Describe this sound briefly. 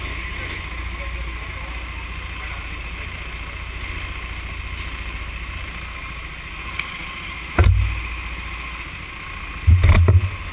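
Steady low hum and rumble of an indoor kart hall while the kart sits in the pit lane.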